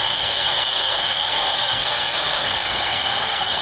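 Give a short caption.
Sawmill band saw ripping a long log lengthwise: a loud, steady, high-pitched hiss of the blade running through the wood.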